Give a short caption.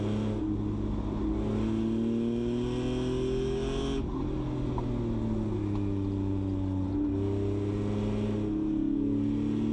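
Race car engine running hard on track, its pitch climbing and falling several times as the car accelerates and slows through the corners.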